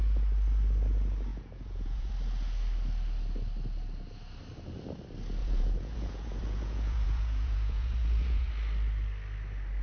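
Very deep bass from two 24-inch Sundown Audio ZV.5 subwoofers in one large ported box, heard from outside the shop building: a loud, steady low drone that dips about two seconds in and again around five seconds in.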